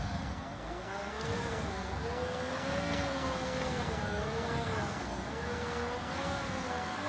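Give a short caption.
Stump grinder attachment on a Cat 308 E2 CR mini excavator grinding out a stump, over the excavator's diesel running at high revs. The grinder's whine keeps sagging in pitch as the cutter bites into the wood and climbing back as it frees up.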